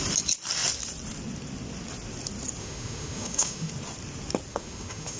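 A knife scraping and cutting at the stem base of a freshly picked bolete mushroom to clean off the soil, with soft crackling of dry leaves. Three short sharp clicks come about three and a half to four and a half seconds in.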